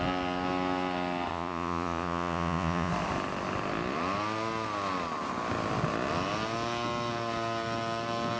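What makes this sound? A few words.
engine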